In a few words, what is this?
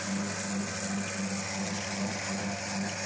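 electric pump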